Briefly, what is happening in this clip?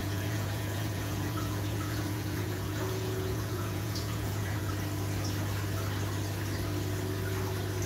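Reef aquarium equipment running: a steady low hum from the pumps, with water trickling and flowing.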